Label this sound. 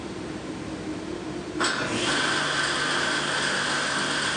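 table saw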